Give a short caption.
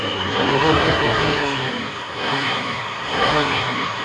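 Hero Glamour motorcycle's single-cylinder engine revved repeatedly by twisting the throttle: about six revs, each climbing sharply in pitch and dropping back between blips.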